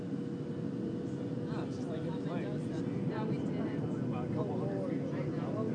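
Steady cabin noise of a jet airliner in flight, heard from a window seat: a dense roar of engines and airflow with a steady hum running through it.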